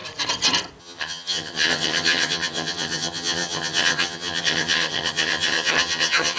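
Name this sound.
metal scraping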